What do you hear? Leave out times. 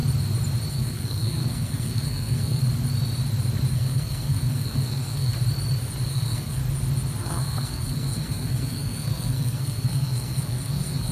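A faint, steady low rumble, with insects trilling steadily at a high pitch over it.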